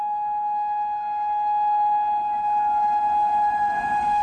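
Air horn of an approaching WAP-7 electric locomotive at speed, sounding one long, steady blast that grows louder as the train nears. It is just beginning to drop in pitch at the very end as the locomotive reaches the camera.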